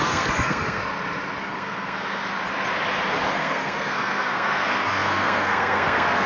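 Road traffic passing close by: steady engine and tyre noise as a van and then a small car drive past, swelling and easing gently.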